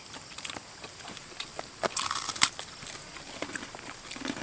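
People eating by hand: crunchy chewing with small clicks and rustles of fingers picking at food and leaves. A louder crackle, ending in one sharp click, comes about halfway through.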